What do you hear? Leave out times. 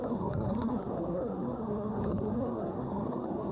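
Car driving along a road: a steady rumble of tyres and running gear.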